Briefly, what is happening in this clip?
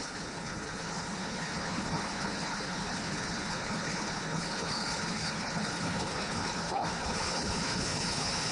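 GWR King class 4-6-0 steam locomotive heard from beside the cab: a steady hiss and rumble of steam that grows slowly louder as the engine creeps forward.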